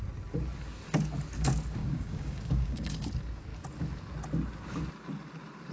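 Wind rumbling on the microphone and choppy water lapping against a bass boat's hull, with scattered sharp clicks and knocks. The low rumble drops away about two-thirds of the way through.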